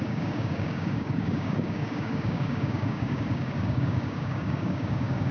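Steady low rumbling outdoor background noise, even throughout with no distinct events.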